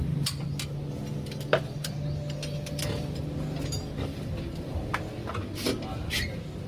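Hand tools clinking and knocking against metal suspension parts under a car, in separate sharp strikes, the loudest about one and a half seconds in, over a steady low hum.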